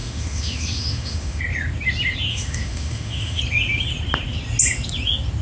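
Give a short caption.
A small flock of blackbirds calling faintly, with many short chattering chips and squeaks that overlap, over a steady low rumble and a few sharp clicks.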